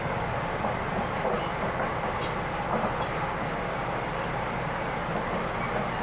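Hands rolling and pressing a log of bread dough into a long rope on a stainless-steel table, with a few soft knocks in the first half, over a steady low hum.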